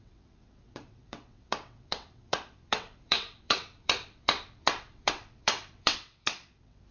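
Rubber mallet tapping the timing-chain sprocket set onto the front of a Ford 429 big-block: about fifteen even blows at roughly two and a half a second, the first two lighter.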